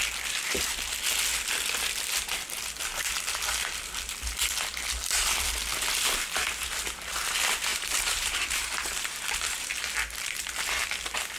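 Packing wrap crinkling and rustling continuously as it is unwrapped by hand, with many small crackles.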